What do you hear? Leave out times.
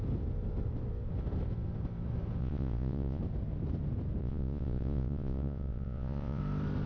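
Ducati motorcycle on its stock exhaust, ridden hard on a racetrack: the engine note climbs and falls as the rider works the throttle and gears, over a heavy rush of wind on the bike-mounted microphone.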